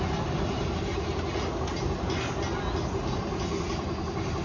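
Air compressor running steadily with a low rumble, feeding the spray-paint gun. A few light clicks sound around the middle.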